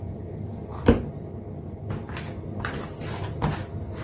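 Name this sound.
mixing bowl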